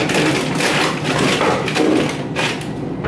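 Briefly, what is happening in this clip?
Handling and eating a soft, melted honeydew Melona ice-cream bar.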